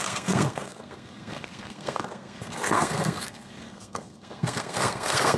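Polystyrene packing peanuts rustling against each other and the cardboard box as a hand digs through them around a bubble-wrapped package, in a few irregular bursts, the loudest near the end.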